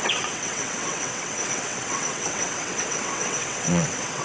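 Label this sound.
insects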